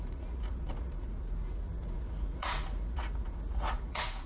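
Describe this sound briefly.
Plastic retaining clips of an ASUS F541U laptop's keyboard deck snapping loose one after another as a pry tool is worked along the case seam.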